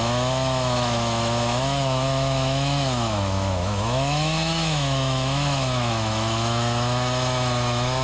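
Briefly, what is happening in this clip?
Two-stroke chainsaw cutting through a grevillea trunk in a felling cut, its engine pitch sagging and picking up again under load.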